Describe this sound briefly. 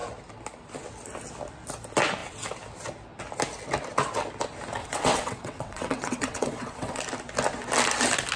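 A small cardboard blind box being opened by hand: scattered clicks, taps and rustles of the flaps.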